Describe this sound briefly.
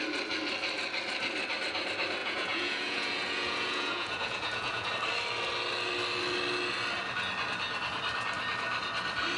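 An HO scale model train running along the layout track with a steady mechanical whir.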